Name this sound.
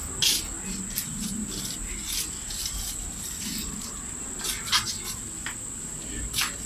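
cricket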